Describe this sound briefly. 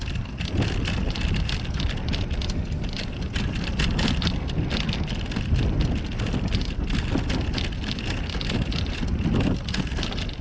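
Wind rumbling on the microphone of a camera riding on a moving bicycle, with tyre and road noise and many small rattles and knocks over the road surface.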